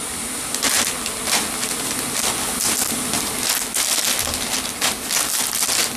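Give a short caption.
A thin plastic carrier bag crinkling and rustling in irregular bursts as a cat paws at it, burrows its head in and climbs inside, with a few sharp snaps of the plastic.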